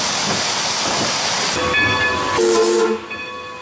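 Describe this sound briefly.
Steam locomotive hissing steam, with a thin steady whistling tone over the hiss.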